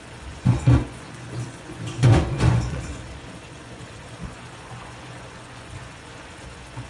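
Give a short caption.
Cod fillets simmering in a watery tomato broth in a frying pan, a steady low bubbling.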